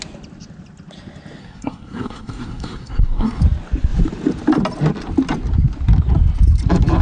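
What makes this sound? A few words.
fish flapping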